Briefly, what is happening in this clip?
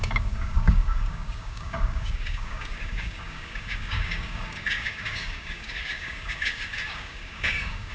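Tennis ball struck by rackets and bouncing on a hard court, heard as a few sharp pops spread through the rally. Wind rumbles unevenly on the camera microphone underneath.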